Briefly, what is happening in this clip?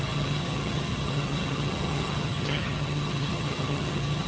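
Steady, loud hiss and hum of a worn analogue film or tape recording, with a few faint clicks or knocks.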